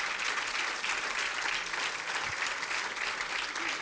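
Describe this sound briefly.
Congregation applauding: dense, steady clapping from many hands.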